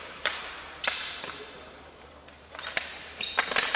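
Ball hockey sticks clacking against the ball, each other and the gym floor in a scramble for the ball, with sneakers squeaking on the court. A few spaced sharp hits, then a quick flurry of hits near the end, each ringing in the hall's echo.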